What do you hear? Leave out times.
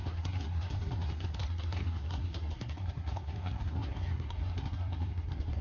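Dirt late model race car's V8 engine running at a steady idle, a deep, even rumble throughout.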